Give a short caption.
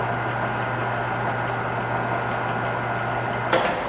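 Wasino LR-55A lathe running steadily with a hum.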